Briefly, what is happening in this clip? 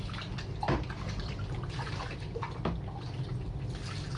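Water poured from a cup over a wet puppy in a sink, splashing and dripping, with scattered sharp splashes and knocks.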